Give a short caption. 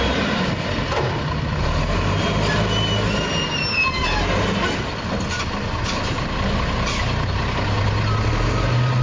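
Heil front-loader garbage truck with a WhiteGMC cab running its engine to drive the hydraulic forks as a trash bin is lifted over the cab and dumped, with several knocks and clanks along the way.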